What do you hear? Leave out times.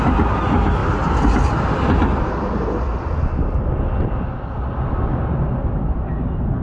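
Valley Metro light rail train going by close at hand.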